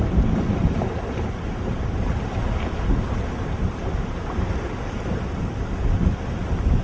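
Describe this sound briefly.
Wind buffeting the microphone outdoors.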